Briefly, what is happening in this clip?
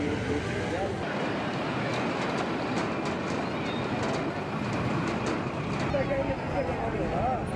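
Busy street ambience: many voices chattering over the running of motorcycles, buses and other vehicles in heavy traffic.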